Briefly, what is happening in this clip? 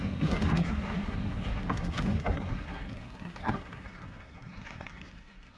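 Trek X-Caliber 8 hardtail mountain bike riding down a dirt trail: the knobby tyres roll over dirt and rocks, with scattered clicks and knocks from the bike over bumps. A low wind rumble on the microphone runs underneath.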